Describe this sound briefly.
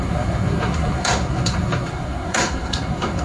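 Popcorn machine's 12-volt stirrer motor humming steadily, with four sharp clicks as the gas stove's igniter is worked under the pot.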